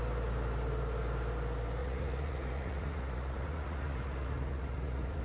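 Water tanker truck's engine running steadily at idle while the truck draws water from the river into its tank.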